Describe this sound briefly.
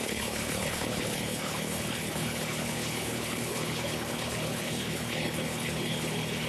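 Small engine of a rice harvester running steadily at an even speed.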